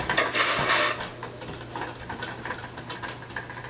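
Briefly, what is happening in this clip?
Hands, bare skin and body knocking, rubbing and squeaking against a steel dance pole as the dancer climbs and inverts.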